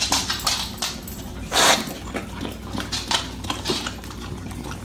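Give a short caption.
Aerosol whipped cream can giving several short hissing squirts, with a dog licking the cream from the nozzle between them.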